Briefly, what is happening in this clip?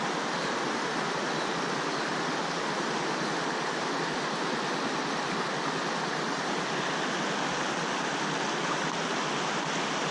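River water flowing steadily, a constant rush of noise.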